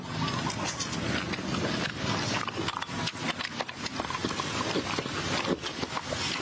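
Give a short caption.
Close-up eating sounds of a man eating snails and papaya salad: chewing, slurping and lip-smacking, with many quick sharp clicks.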